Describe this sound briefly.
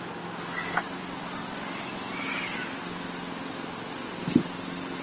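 Outdoor ambience with a steady high-pitched insect buzz.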